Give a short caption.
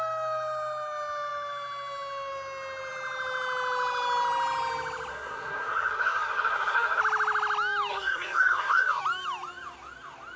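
Fire truck responding with its siren: a wail that rises quickly and falls slowly in three long sweeps, with several short air horn blasts in between.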